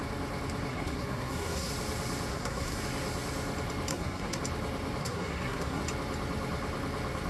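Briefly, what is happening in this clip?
Steady machine hum from a running motor, with scattered light metallic clicks as an open-end wrench works a turret bolt loose.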